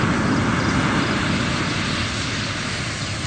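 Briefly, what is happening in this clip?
Ochre (partially hydrated iron oxide) thermite burning in a terracotta flower pot.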